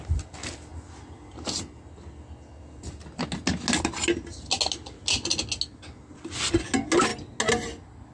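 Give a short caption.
Metal stovetop percolator coffee pot being handled and taken apart: its perforated basket and lid clink, knock and scrape against the pot in irregular runs of metallic knocks.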